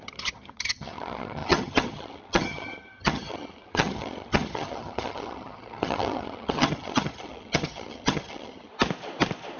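A shot timer's start beep, then a pistol fired mostly in quick pairs, more than twenty sharp shots with short pauses between the strings, as a timed IPSC stage is shot.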